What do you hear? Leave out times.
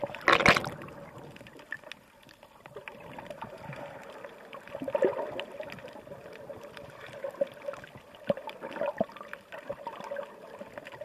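Water trickling and gurgling close by, uneven and bubbly.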